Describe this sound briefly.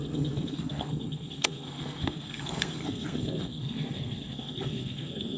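Water lapping and sloshing gently around a small fishing boat.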